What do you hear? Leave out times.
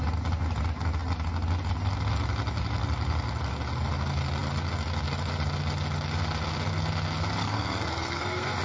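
A pulling tractor's engine making a run.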